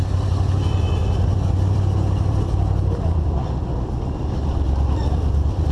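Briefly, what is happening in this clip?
GMC Suburban driving along a dirt road towing a loaded trailer: a steady low rumble of engine, tyres and road, heard from the vehicle's rear window.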